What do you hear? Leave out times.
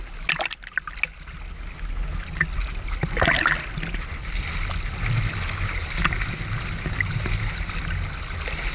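Water sloshing and gurgling around a half-submerged action camera bobbing at the surface, with irregular sharp pops and knocks as the waterline washes over the housing.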